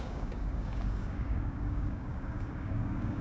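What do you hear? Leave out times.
Outdoor ambience dominated by a steady low rumble of wind on the microphone.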